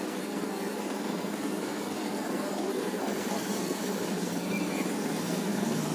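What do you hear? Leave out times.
Steady outdoor background noise, an even hiss with no distinct event standing out.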